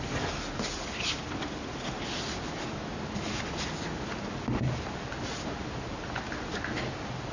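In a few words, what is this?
book slipcase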